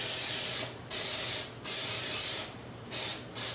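Aerosol can of canola cooking spray hissing out in sprays: a long spray ending about half a second in, two more of under a second each, then quick short squirts near the end.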